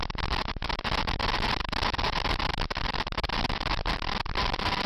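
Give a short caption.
Motorcycle ridden at speed, with steady wind rush over the onboard microphone and engine noise underneath. A faint steady whine runs through most of it.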